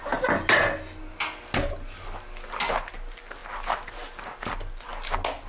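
A freshly weighed six-pound lump of throwing clay being wedged by hand on the work table: irregular thumps and slaps of the clay against the tabletop, the loudest about a second in.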